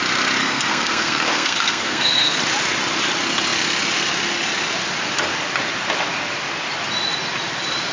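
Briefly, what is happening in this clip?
Steady street traffic noise from passing cars and motorbikes, with faint voices and a few short high clinks.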